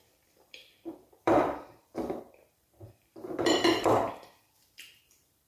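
Close-miked eating sounds as fufu and banga soup are eaten by hand, coming in several separate bursts. The longest and loudest comes a little after the middle, with the hand at the mouth.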